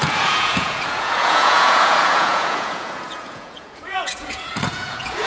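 Arena crowd noise swelling and fading, with the sharp thuds of a volleyball being struck: two about half a second apart near the start and another about four and a half seconds in. The crowd noise rises again near the end.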